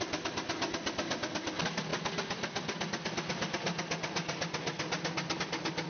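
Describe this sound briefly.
An engine running with rapid, evenly spaced sharp exhaust beats. Its tone changes a few times along the way.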